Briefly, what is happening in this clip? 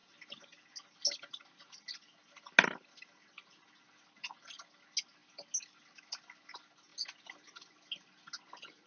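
Small scattered clicks and ticks of fingers handling thread and a paper clip while wrapping the thread around the clip, over a faint steady hum.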